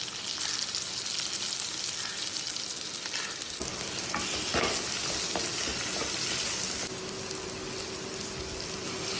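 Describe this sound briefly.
Chopped onions and tomatoes sizzling in oil in a pan while being stirred with a spatula; the sizzle comes louder and softer in several stretches.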